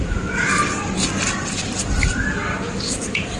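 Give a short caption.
Wet crushed slate pencil pieces squished and crumbled in a hand over a bowl of slurry, with dripping and a few sharp crackles.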